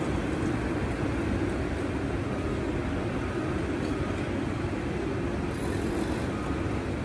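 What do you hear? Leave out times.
Steady din of road traffic and construction machinery, with a steady droning tone throughout and a few brief sharp sounds.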